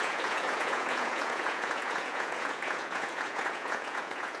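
Audience applauding: a steady round of clapping from many hands, easing slightly toward the end.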